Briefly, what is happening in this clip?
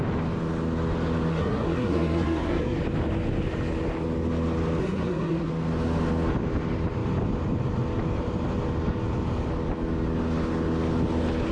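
A fishing boat's motor running steadily at speed, with water rushing past the hull and wind buffeting the microphone. The even engine note wavers briefly a couple of times.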